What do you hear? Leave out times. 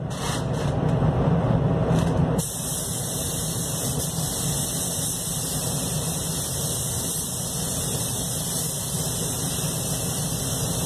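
Anest Iwata Classic Plus air spray gun hissing as it sprays paint.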